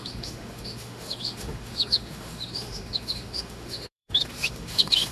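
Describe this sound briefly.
Several week-old chicks peeping: a constant stream of short, high cheeps, many birds overlapping.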